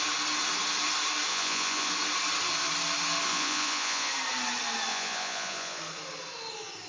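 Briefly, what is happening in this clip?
Mini CNC router spindle motor running at high speed: a steady whine over a loud hiss.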